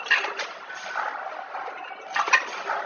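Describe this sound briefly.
Automatic candy packing machine running: its sealing jaws and mechanism clack and clink in a repeating cycle.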